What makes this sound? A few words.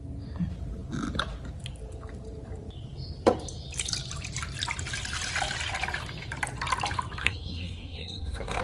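liquid pouring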